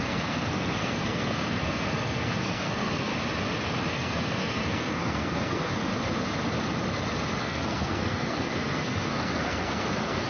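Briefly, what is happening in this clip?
River rapids rushing over rock ledges and boulders close by: a loud, steady wash of white water.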